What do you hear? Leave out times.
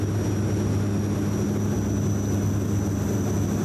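Cabin drone of a DHC-8-400 (Q400) turboprop on final approach: its PW150A engines and six-bladed propellers make a steady deep hum, with a thin high whine above it.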